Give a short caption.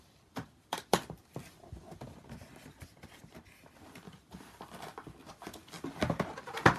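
Cardboard toy packaging being handled and opened: scattered sharp taps and knocks with faint rustling between them.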